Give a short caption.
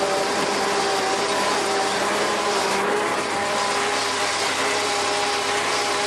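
Tractor engine running steadily under load while a rear-mounted rotary tiller, driven by the power take-off, churns grass into the soil.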